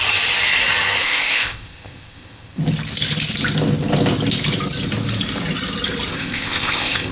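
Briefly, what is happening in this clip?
Kitchen tap running into a rice-cooker pot as rice is rinsed.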